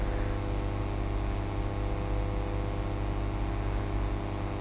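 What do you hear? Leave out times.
Steady electrical mains hum: a low buzz with many evenly spaced overtones and a little hiss, unchanging throughout.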